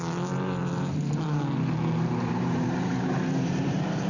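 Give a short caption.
Engines of several folkrace cars running hard at high revs, their notes overlapping and rising and falling as the cars race around the dirt track.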